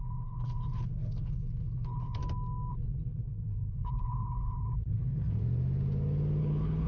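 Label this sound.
car engine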